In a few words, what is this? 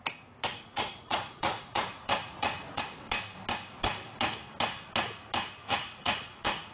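hammer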